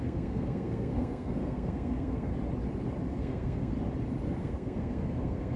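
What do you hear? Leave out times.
Diesel engine of a dry-cargo river ship running steadily during locking, a loud, even, low drone that does not change.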